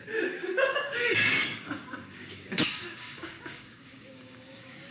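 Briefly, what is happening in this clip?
Several young men laughing and calling out.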